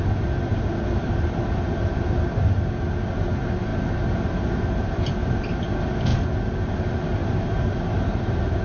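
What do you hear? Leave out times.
Electric passenger train climbing the Flåm Line, heard from its driver's cab: a steady low running rumble with a constant motor hum.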